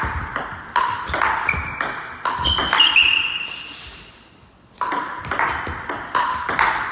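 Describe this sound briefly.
Table-tennis rallies: the ball clicks rapidly off the rubber-faced bats and bounces on the table, one bat faced with long-pimple rubber, each click echoing in a sports hall.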